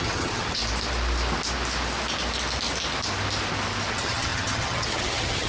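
Light rain falling: a faint steady hiss with scattered drops ticking sharply, and a low rumble underneath.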